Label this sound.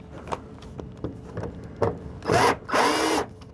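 cordless drill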